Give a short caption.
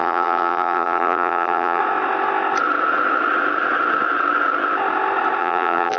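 ProCo RAT and Marshall Guv'nor distortion pedals feeding a Marshall mini-stack amp, giving a steady hiss with held whining tones whose pitch shifts a few times. This is the pedals' own noise, not guitar feedback, since the strings are held.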